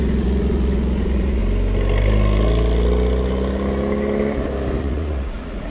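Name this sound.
car engine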